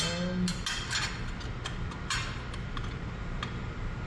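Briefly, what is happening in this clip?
Scattered metal clicks and clinks as a small sheet-metal cooling shroud and its screw are fitted by hand to a small engine.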